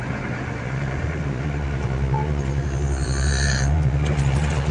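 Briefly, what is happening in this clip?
Volvo FH 460 truck's 13-litre six-cylinder diesel engine running while driving, heard from inside the cab.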